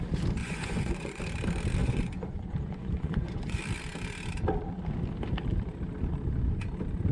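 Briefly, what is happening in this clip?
Hardtail mountain bike ridden on a dirt trail, heard from a frame-mounted action camera: a steady rumble of knobby tyres and frame rattle, with several short bursts of hiss as grass brushes past.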